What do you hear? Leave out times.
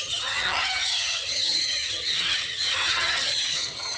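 Many parrots in aviaries screeching and squawking at once, a continuous chorus of overlapping high-pitched calls.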